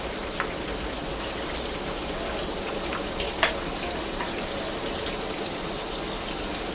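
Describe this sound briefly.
Malai chicken kebabs deep-frying in hot oil in a kadhai: a steady sizzle, with a few sharp clicks.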